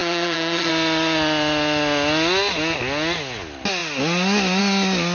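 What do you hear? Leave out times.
Husqvarna 550 XP Mk2 two-stroke chainsaw cutting through stacked beech logs at high revs, its pitch sagging under load now and then.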